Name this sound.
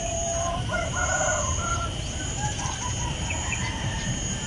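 animal call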